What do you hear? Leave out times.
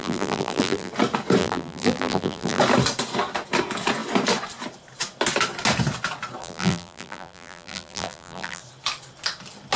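Irregular clicks, taps and rustles from hands handling cables and a laptop power adapter on a workbench.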